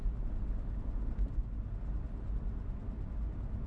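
Cabin noise of an older car driving along: a steady, loud, low engine and road rumble.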